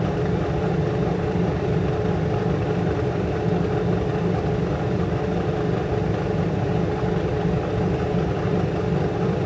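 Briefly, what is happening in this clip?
Steady hum of a clean-room air unit's fan, with a low tone and a higher tone that hold level throughout.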